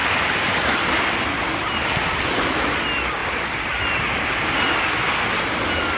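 Steady wash of ocean surf with wind noise, and a few faint, short, high chirps now and then.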